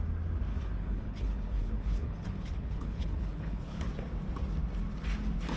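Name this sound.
tennis ball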